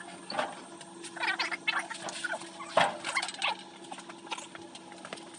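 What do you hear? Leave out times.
Large rear tractor tire being pulled off the axle and wheeled across a concrete floor.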